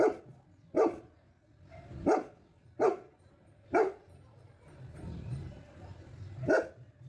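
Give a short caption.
Saint Bernard barking.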